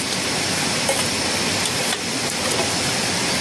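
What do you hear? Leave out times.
Steady rushing outdoor noise.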